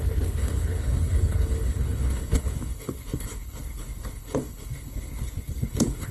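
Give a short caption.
Small tool-on-metal clicks and light taps from a precision screwdriver and tweezers working tiny screws and brackets inside an opened iPhone. They come at irregular intervals.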